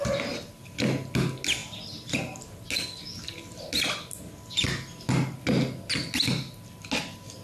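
Spoon and tableware clicking and scraping against a bowl and container while food is served: about a dozen short, irregular clicks, the loudest a little past the middle.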